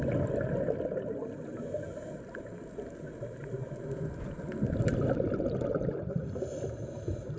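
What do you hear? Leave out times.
Muffled underwater sound through a camera housing.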